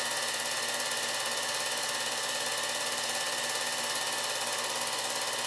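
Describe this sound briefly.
Home-movie film projector running: a steady mechanical whir with a fixed set of tones.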